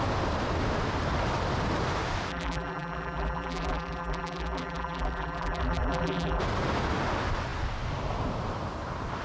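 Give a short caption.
Ocean surf washing in steadily.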